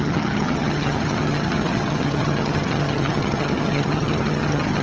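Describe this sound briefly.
Braud 504 combine harvester running steadily as it cuts wheat: an even engine note under the dense mechanical noise of its working parts.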